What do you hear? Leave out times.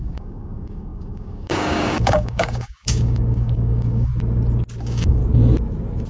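A series of short scrapes, rustles and knocks as food is handled in a cardboard box and paper wrappers, over a low steady hum.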